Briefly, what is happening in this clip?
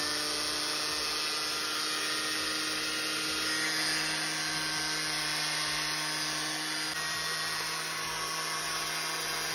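Countertop blender motor running steadily at one speed.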